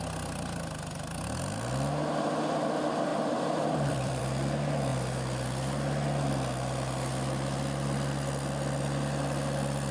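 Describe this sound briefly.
Mahindra tractor's diesel engine running under load as its steel cage wheels churn through flooded paddy mud, with water splashing.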